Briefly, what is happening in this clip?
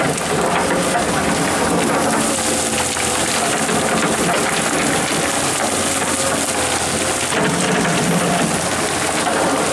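Komatsu PC230-11 hydraulic excavator working: its diesel engine and hydraulics running with a steady whine while the bucket scrapes and rakes soil and stones, which crackle and rattle down the bank. The low rumble swells a few times as the machine works harder.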